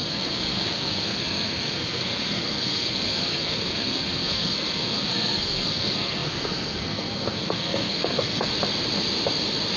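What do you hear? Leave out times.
Ceramic gas burner running with a steady high hiss as its radiant face glows.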